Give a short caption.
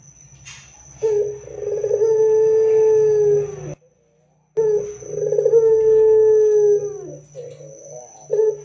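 Barbary dove (puter) cooing.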